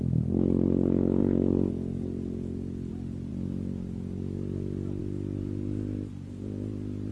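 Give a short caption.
A race vehicle's engine running hard and moving away into the distance, fading gradually.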